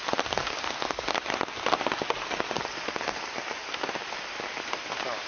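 Steady rain pattering, a dense run of small drop ticks.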